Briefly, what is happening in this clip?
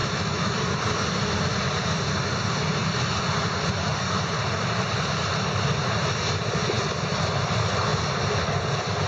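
Boeing 737-400's CFM56 turbofan engines running at low taxi power as the jet lines up on the runway: a steady whine over a broad rushing rumble.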